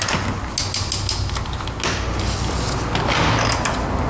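Hand tools on a spark plug: a torque wrench and socket extension clicking and knocking against metal. There is a cluster of light clicks about a second in, a sharp click about two seconds in, and a louder rasp about three-quarters through.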